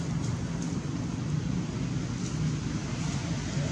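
Steady low outdoor background rumble, with a few faint light ticks over it.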